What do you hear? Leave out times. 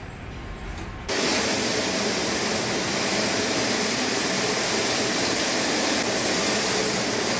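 Storm wind and heavy sea heard from a container ship's bridge.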